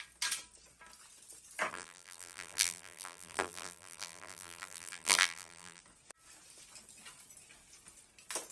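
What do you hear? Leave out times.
Irregular clinks, clanks and scrapes of hands and metal rings against large stainless steel plates as rice is scooped up by hand, a few clanks much louder than the rest.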